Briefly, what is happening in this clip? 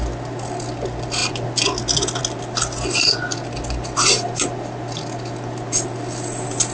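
Small scissors snipping around a printed paper template: quiet, short, irregular snips in small clusters.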